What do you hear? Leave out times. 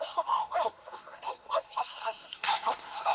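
Water splashing in a shallow muddy stream as a bamboo plunge basket is pushed down into it.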